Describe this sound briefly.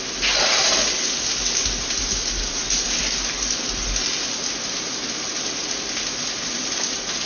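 Julienned vegetables sizzling in hot olive oil in a wok over a gas burner.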